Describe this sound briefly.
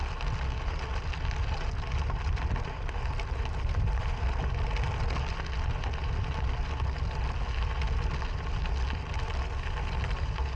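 Cyclocross bike being ridden over rough ground: a steady low rumble of tyres and wind on the microphone, with occasional clicks and rattles from the bike.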